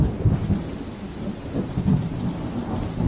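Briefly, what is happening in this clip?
Thunderstorm.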